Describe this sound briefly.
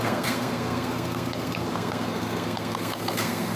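Metal parts of a cycloidal pinwheel reducer clinking and knocking as they are fitted onto an electric motor, over a steady hum of workshop machinery.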